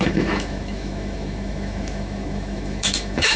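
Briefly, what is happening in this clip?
A clear-vinyl and fabric pouch being handled on a cutting mat.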